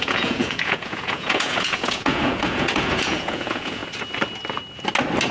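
Hammer tacker snapping staples through house wrap into wood framing, a quick irregular string of sharp clicks over the crinkle of the wrap being smoothed and handled.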